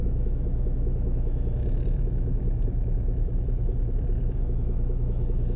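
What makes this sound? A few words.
boat engine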